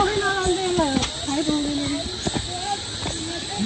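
High-pitched voices in short, drawn-out calls and words, over a steady high hiss, with light footsteps on stone steps.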